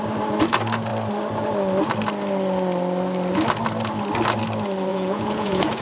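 Outboard motor of a water-jet inflatable boat running hard, its revs dipping briefly and recovering several times, with a few short sharp knocks.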